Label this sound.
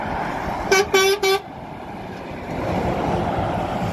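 truck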